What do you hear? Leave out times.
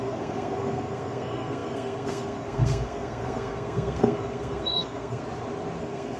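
A steady mechanical hum runs under household kitchen clatter: scattered knocks of doors and cookware.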